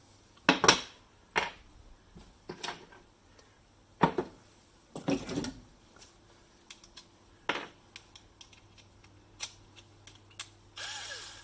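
Tools and loose plastic parts being handled and set down on a wooden workbench: a series of irregular knocks and clicks, with a short scraping rustle a little after the middle.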